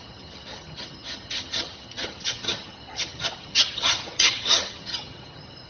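A serrated knife sawing back and forth through a hard piece of dried salted fish: a string of short scraping strokes, about three or four a second, getting louder toward the end.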